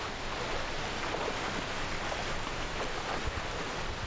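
Steady rush of flowing river water mixed with wind on the microphone.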